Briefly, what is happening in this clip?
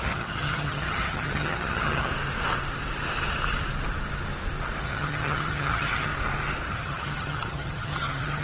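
Small lake waves lapping and splashing against a concrete seawall, with wind on the microphone and a steady low drone underneath.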